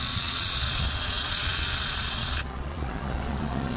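Suzuki outboard motor running as the boat moves under way, a steady low rumble with water and wind hiss over it; the high hiss cuts off abruptly about two and a half seconds in.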